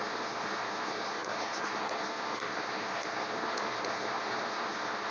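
Rushing mountain stream, a steady wash of whitewater tumbling over rocks, with a few faint sharp ticks through the middle.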